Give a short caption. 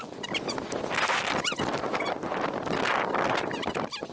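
Wind buffeting the microphone of a hand-held camera, with rubbing and knocking handling noise as it is carried along on a walk.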